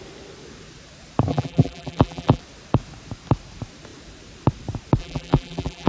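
Stylus tip tapping on an iPad's glass screen while handwriting a word. About a dozen short, sharp clicks come at uneven intervals, starting after a quiet second and a half.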